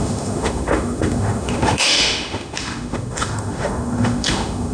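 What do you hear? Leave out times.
Close-miked eating: sharp crunching bites and wet chewing of spicy Maggi instant noodles and raw green chillies.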